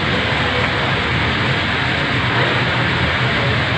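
Steady, even rush of running water, as from a garden pond's water feature, with no distinct events.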